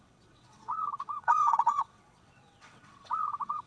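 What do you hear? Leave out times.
Zebra doves (perkutut) cooing.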